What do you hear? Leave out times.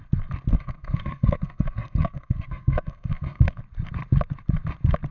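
Quick, regular thumps of footsteps and camera jostling as a camera is carried along a path on foot, with a faint steady whine underneath.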